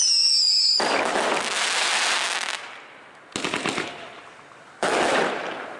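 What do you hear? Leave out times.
Fireworks display: a dense, continuous barrage of bursts and crackle with several high warbling whistles overhead.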